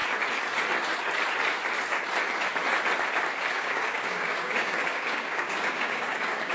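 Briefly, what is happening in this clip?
Audience applauding.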